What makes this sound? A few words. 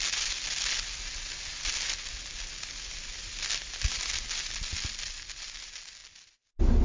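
crackle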